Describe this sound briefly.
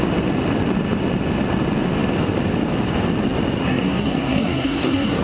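Suzuki V-Strom 1000 motorcycle on the move at a steady road speed: its V-twin engine and the ride noise make one constant, loud drone, without revving or gear changes.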